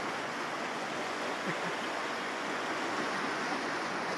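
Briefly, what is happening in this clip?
Muddy floodwater rushing and churning over a concrete edge: a steady rush of flowing water.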